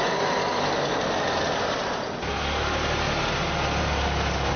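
Electric ATV drive motor whining as it drives, its pitch rising and then falling. About two seconds in, this gives way to a steady low rumble of a utility vehicle's engine running.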